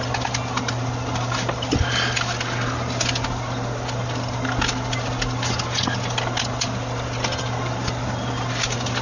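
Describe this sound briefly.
Irregular small clicks, taps and knocks of plastic and metal camcorder parts being handled and pried apart during hand disassembly of a Sony DCR-TRV530 Digital8 camcorder, over a steady low hum.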